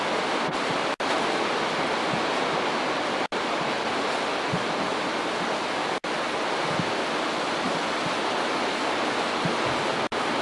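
Steady, even rushing noise with no rise and fall. It cuts out to silence for an instant four times: about half a second in, about three seconds in, about five and a half seconds in and near the end.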